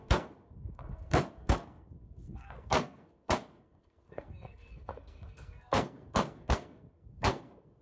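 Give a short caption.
Competition gunfire from a shotgun and an AR-15 rifle shooting at steel targets: dozens of sharp shots at irregular spacing, some in quick pairs and triplets, with a low rumble between them.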